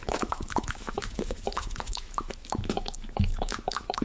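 Close-miked wet mouth sounds: irregular sharp clicks and smacks, several a second.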